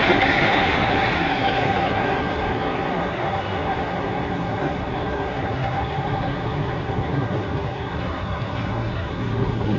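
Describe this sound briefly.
A convoy of English Electric diesel locomotives (Class 40, Class 20 and a Class 37 at the rear) runs past at speed: engines running, wheels on the rails, with a few steady high tones over the engine noise.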